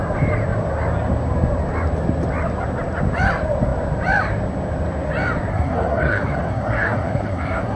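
A bird calling again and again, short rising-and-falling calls at about one a second, over a steady low rumble.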